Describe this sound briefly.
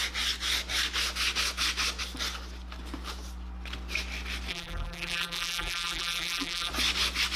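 Sandpaper rubbed rapidly back and forth by hand on a Honda CBX's aluminium clutch cover, taking off the corroded surface layer, with a few brief pauses between runs of strokes.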